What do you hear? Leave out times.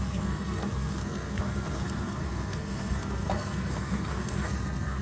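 Egg-and-bread omelette frying in a pan, with a steady sizzle. A wooden spatula scrapes and taps against the pan a few times as it presses and folds the omelette.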